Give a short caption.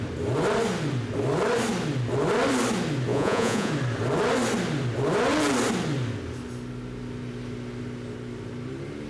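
A Kawasaki Ninja inline-four sport bike engine, breathing through an Akrapovic full-system exhaust, is revved by hand while the bike stands still.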